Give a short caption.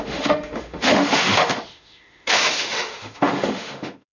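Scrap metal offcuts clattering and scraping inside a metal box as it is slid out of a shelf and rummaged through by hand.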